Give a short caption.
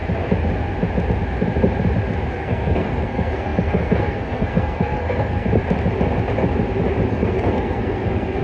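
Yokohama Municipal Subway 3000A-series train running through a tunnel: steady rumble of wheels on rail, with the tones of its Mitsubishi GTO-VVVF inverter and traction motors.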